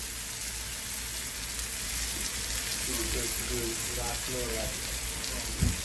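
Green beans and onions sizzling in a stainless skillet, a steady hiss as they finish in the pan's leftover heat after the burner has been switched off. A single low thump comes about five and a half seconds in.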